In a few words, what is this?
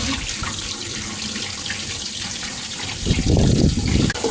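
draining water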